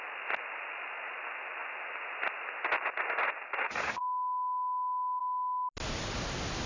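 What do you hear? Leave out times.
Analogue video noise: a thin hiss with scattered clicks and crackles.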